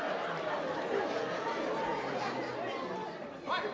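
Crowd hubbub: many people talking at once in a steady mass of overlapping voices, with one voice standing out briefly near the end.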